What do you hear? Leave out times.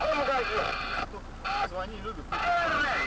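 Taxi dispatch two-way radio channel: a loud, hissy, heavily distorted transmission carrying a strained, garbled voice.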